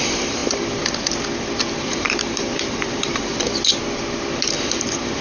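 Light scattered metal clicks and taps of a screwdriver and piston-pin snap ring (circlip) against a Honda CB350F piston and its cylinder studs as the ring is worked toward its groove, over a faint steady hum.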